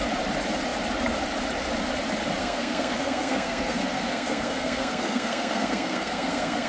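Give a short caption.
Shallow rocky stream running over stones: a steady rush of water.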